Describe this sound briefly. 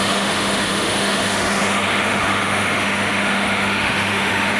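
John Deere articulated four-wheel-drive tractor's diesel engine running steadily as it pulls a planter.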